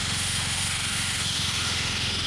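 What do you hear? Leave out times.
Handheld angle grinder grinding old weld bead off a rusty steel square-tube part, a loud hissing grind of disc on metal.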